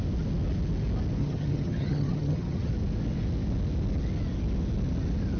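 Cabin noise inside a Boeing 737-700 on approach to land: a loud, steady low rumble of its CFM56 turbofan engines and the rushing airflow, heard from a window seat.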